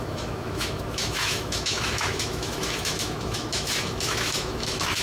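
Irregular light clicks and scratches, several a second: a small dog's claws pattering on a hardwood floor.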